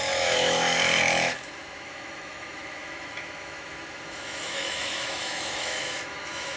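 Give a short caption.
Wood lathe running with a steady motor hum while a spindle gouge cuts a small bowl blank in repeated stretches of scraping hiss.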